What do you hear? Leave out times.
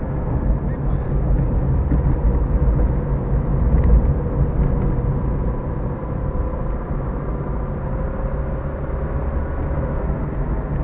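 Vehicle driving at steady speed, heard from inside the cabin: a continuous low engine and road rumble with faint steady whining tones above it.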